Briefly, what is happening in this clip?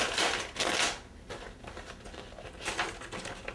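Paper mail being handled and an envelope torn open: crinkling rustles.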